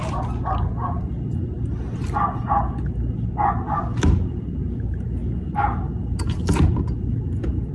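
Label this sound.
animal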